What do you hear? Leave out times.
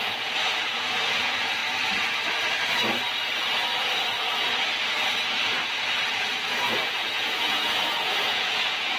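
Sawmill band saw cutting through logs: a steady, loud, bright rushing noise of the blade running through the wood.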